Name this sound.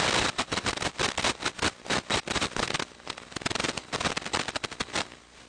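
radio static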